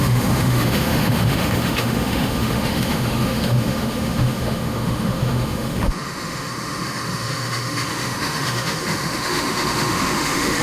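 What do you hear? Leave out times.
American Flyer S gauge 4-4-0 steam locomotive running slowly on the track: a steady motor and gear hum. Its reverse unit is nearly silent, a sign that the rebuilt motor is running free and cool at low voltage.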